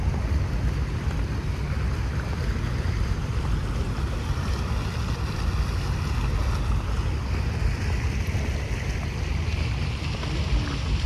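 Wind rumbling on the microphone, with the splashing of a low plaza fountain's small water jets growing louder in the middle and fading again.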